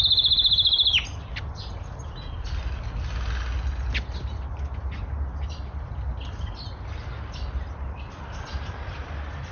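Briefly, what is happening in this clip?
Birds chirping in an aviary.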